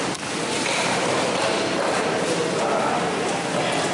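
Busy fish-market background of indistinct voices, with a few short knocks of a cleaver blade against a wooden chopping block as fish is cut.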